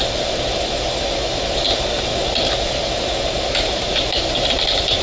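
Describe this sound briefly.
Computer keyboard being typed on: irregular short runs of keystrokes with pauses between them, over a steady low background hum.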